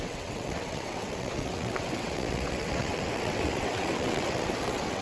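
Surf washing ashore: a steady rush of small breaking waves that swells a little about halfway through.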